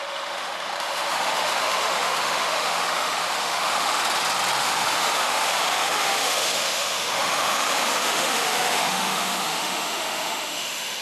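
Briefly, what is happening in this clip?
Cummins ISM 10.8-litre inline-six turbo diesel of a Volvo VN semi truck running.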